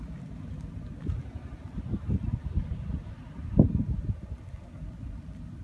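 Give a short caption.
Wind buffeting the microphone outdoors.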